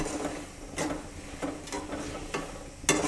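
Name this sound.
stirring spoon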